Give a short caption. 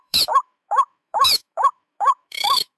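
Bird-lure recording of white-breasted waterhen (ruak-ruak) and beker calling together.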